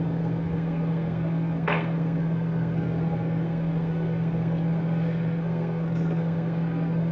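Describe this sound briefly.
Microwave oven running with a steady hum while it heats butter.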